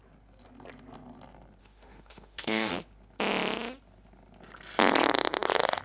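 Three loud farts, a short one with a falling pitch, another about half a second later, and a longer rasping one about five seconds in, the loudest.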